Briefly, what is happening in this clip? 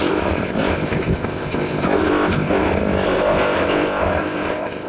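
Off-road racing engine revving, its pitch rising and falling again and again.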